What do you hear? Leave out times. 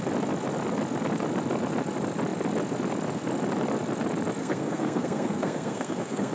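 Steady engine and road noise of a vehicle driving along an asphalt road, heard from on board.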